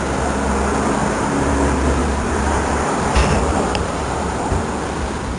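HHO electrolysis cell running, giving a steady hiss with a low hum. The hum drops away about halfway through, and a couple of light clicks follow.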